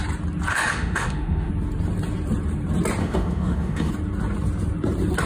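A few light clicks and knocks as a plastic compartment box of small parts and hand tools are put down and moved about, the strongest under a second in, over a faint steady hum.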